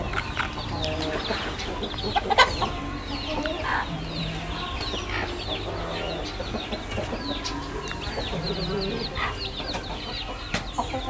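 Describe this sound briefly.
Chickens clucking in a pen, with a busy run of short, high, falling chirps through most of it and a couple of brief rustles.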